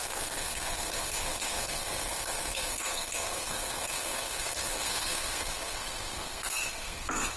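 Sauce sizzling in a hot wok while it is stirred with a wooden spatula, with frequent small clicks and scrapes of the utensil against the pan. A few louder knocks come near the end.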